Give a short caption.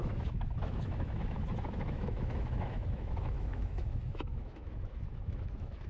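Wind rushing over the microphone of a camera riding along on a mountain bike at speed, with tyres running over dirt and the bike rattling over the ground.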